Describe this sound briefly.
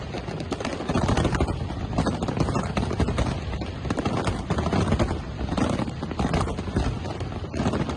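Fireworks display.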